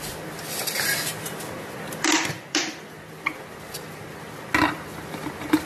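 Stainless steel mixer-grinder jar being handled and set onto its plastic motor base before grinding: a few sharp clunks and clicks, the loudest about two seconds in, with more knocks near the end as the jar seats. The grinder motor is not yet running.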